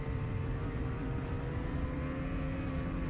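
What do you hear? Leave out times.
Snowmobile engine running under the rider while the sled cruises along the trail.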